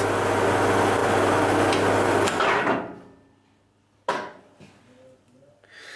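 EMCO V13 metal lathe running with its lead screw engaged through the clasp nut. It winds down to a stop about three seconds in, and about a second later there is a single sharp knock.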